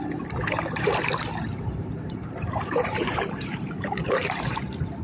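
Water trickling and lapping around a kayak as the paddle is handled, with a few small splashes and drips.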